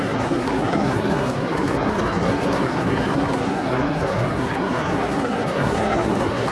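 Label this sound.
thunderstorm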